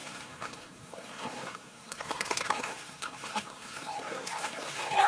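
Rhodesian Ridgeback dog whining faintly in a few short gliding whimpers, most of them in the second half, over light clicking and rustling.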